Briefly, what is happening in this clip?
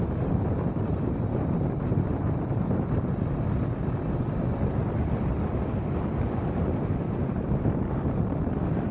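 Steady rush of wind on the microphone mixed with vehicle and road noise, riding at speed in an open vehicle.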